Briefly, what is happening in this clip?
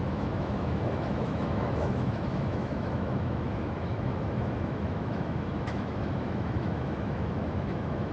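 Steady running noise of an N700-series Tokaido Shinkansen at speed, heard inside the passenger cabin: an even, continuous rush of wheels on rail and air, with no distinct clicks.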